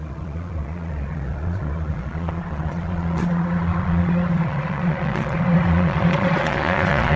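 A fat-tire bicycle approaching and passing, its wide tyres humming on the paved path and growing steadily louder as it nears, over a steady low rumble.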